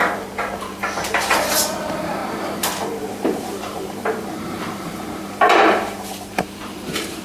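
Hands moving lemon halves on a foam tray on a wooden tabletop: light knocks, taps and rustles, with one much louder knock about five and a half seconds in. A faint steady hum runs underneath.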